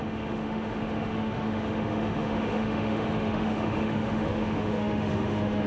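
Steady road and engine noise of a moving car as heard inside its cabin, with a low steady hum.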